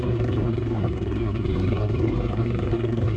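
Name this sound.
outboard motor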